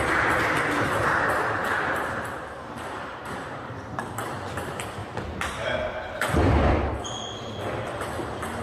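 Celluloid-type table tennis ball clicking off rubber-faced bats and the tabletop in a rally, a string of sharp taps in a large echoing sports hall. A louder, deeper thud comes about two-thirds of the way through.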